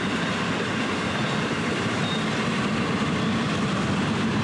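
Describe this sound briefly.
Florida East Coast Railway freight train's double-stack intermodal well cars rolling past close by: a steady, loud rumble of steel wheels on rail with clickety-clack from the rail joints.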